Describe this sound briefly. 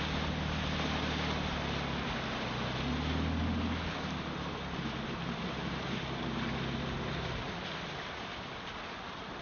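The Yanmar turbo diesel and jet drive of a Rogue Jet Fastwater 21 aluminium jet boat running on the water, mixed with wind and water noise.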